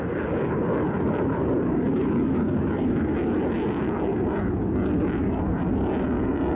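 Mitsubishi F-15J Eagle fighter's two F100 afterburning turbofan engines, a loud, steady jet rush with a rough crackle in it as the jet banks through a turn in a display flight.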